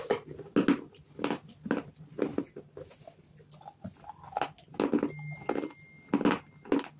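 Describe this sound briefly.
Baked clay pieces being bitten and chewed close to the microphone.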